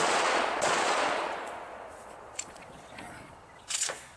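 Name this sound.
handgun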